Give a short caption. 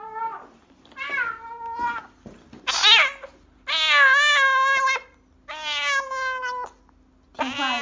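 Cats in cone collars, being held, meowing and yowling over and over.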